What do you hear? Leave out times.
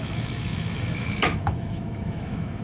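Pinball machine with a Rottendog Amusements MPU board giving a steady low hum, the noise of a power supply that is not delivering a proper 5 V. Three sharp clicks cut through it.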